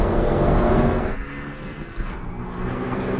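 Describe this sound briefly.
Twin-turbo Ford Mustang GT's 5.0 V8 at full throttle, heard inside the cabin.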